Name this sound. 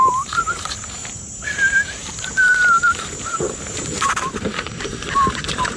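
whistling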